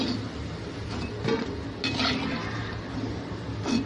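Perforated metal spoon scraping and knocking against a kadai while lifting fried pakoras out of hot oil, over the steady sizzle of frying. A few sharp clinks stand out: about one and a half seconds in, twice around two seconds, and near the end.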